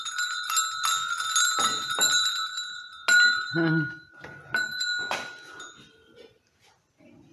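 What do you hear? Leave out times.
A small hanging bell rung over and over, each stroke renewing one steady ringing note.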